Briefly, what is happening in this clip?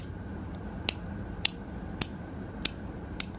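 Sliding fidget blocks on a black pocket pry bar snapping into place under tension.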